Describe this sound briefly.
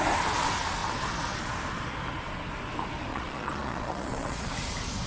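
A car passing on a wet road.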